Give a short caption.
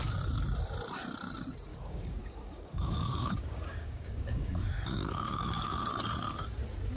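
A person snoring.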